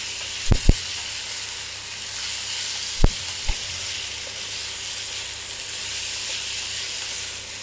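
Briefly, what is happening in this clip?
Minced meat sizzling faintly as it is stirred in a saucepan with a plastic paddle.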